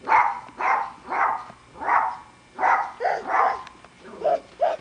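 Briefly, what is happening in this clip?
A dog barking repeatedly: about a dozen short barks in two runs.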